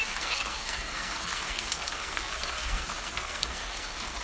Garden rain
spring rain in garden, birds. distant cars
rain, birds, garden, spring